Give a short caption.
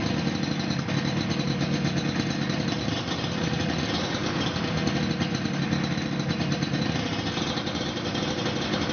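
Yamaha R1Z 250's two-stroke parallel-twin engine running just after a top-end rebuild of its seized engine, its throttle blipped up and down again and again.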